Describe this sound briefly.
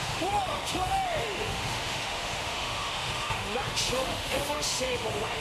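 Baseball TV broadcast audio: a commentator's voice, fainter than the room mic, over a steady stadium crowd noise.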